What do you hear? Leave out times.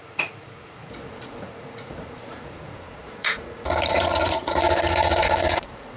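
Food-preparation sounds in quick cuts.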